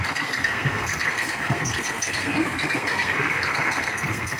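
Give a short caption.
Passenger train coaches passing at speed close by: steady rushing wheel-on-rail noise with a faint high ring over a low rumble.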